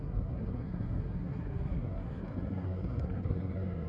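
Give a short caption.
A boat motor running steadily with a low drone.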